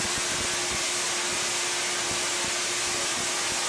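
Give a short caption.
Half-wave Tesla coil, powered by a 10 kVA pole transformer, firing continuously with a long arc jumping about 50 inches between its two toroids: a loud, steady crackling buzz with a steady pitched hum running through it.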